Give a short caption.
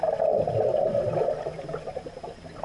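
Underwater sound of a scuba diver's regulator.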